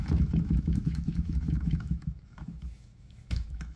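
A fingertip rubbing toothpaste around the inside of a snorkel mask's glass lens, micro-sanding off factory residue. It makes a fast, uneven run of low rubbing strokes that thins out about two seconds in and picks up again near the end.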